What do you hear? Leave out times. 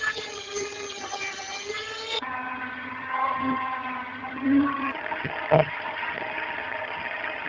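Small handheld electric rotary tool with a wire brush attachment running at high speed against rusted steel parts of a vintage greens cutter, stripping the rust.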